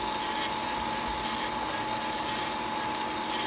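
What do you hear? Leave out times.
Freshly roasted coffee beans pouring from a roaster into its perforated cooling tray and rattling as the tray's stirring arm sweeps them round, over a steady motor hum.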